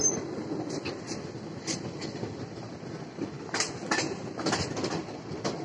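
Passenger train coach running along the track, heard from its open doorway: a steady rumble of the wheels on the rails, with irregular sharp clicks and knocks as the wheels cross rail joints.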